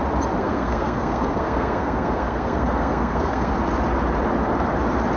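Steady low outdoor rumble with a few short, faint, high chirps from black-capped chickadees.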